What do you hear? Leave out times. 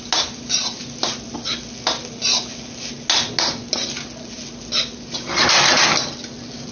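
Egg fried rice sizzling in a nonstick frying pan while a spatula stirs and turns it.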